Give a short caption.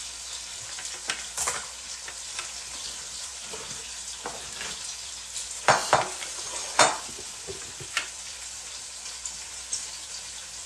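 Kitchen handling sounds over a steady faint hiss: kitchen scissors snipping soaked glass noodles.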